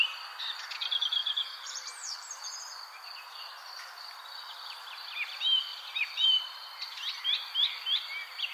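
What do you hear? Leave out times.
Birds chirping and calling in short, varied bursts over a steady high insect trill.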